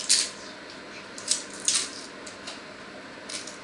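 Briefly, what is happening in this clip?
Small kitchen knife cutting a vegetable in the hand over a steel pot: a few short sharp clicks and scrapes as the blade cuts through and pieces drop in, with a steady faint hum underneath.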